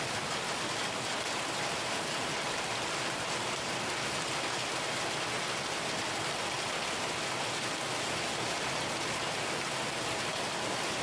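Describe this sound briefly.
Hail and heavy rain hitting pavement and cars: a steady, dense hiss made of countless small impacts, unchanging throughout.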